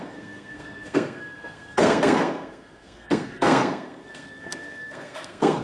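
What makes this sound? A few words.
key cutting machine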